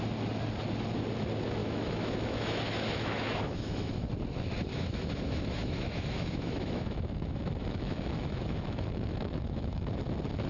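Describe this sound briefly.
Light aircraft engine droning steadily with wind rushing past the open door.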